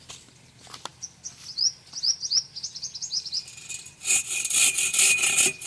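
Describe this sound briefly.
Hand saw cutting across a dry palm trunk in rapid scraping strokes, in two long stretches with a short break between.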